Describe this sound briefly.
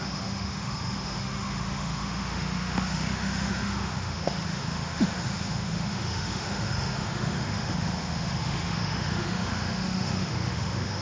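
Steady, high-pitched insect drone in the forest over a low rumble, with a few faint ticks.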